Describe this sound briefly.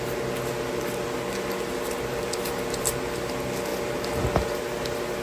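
A cat licking a soft lickable treat from a sachet: small wet lapping clicks over a steady low hum.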